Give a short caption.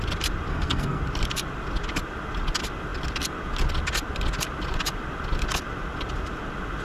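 Hand tools clicking and clinking on the metal hardware of a hybrid battery pack: a fast, uneven run of small metallic clicks.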